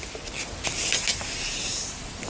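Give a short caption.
Square of origami paper being folded by hand on a tabletop, the creases pressed flat: faint rustling and small taps.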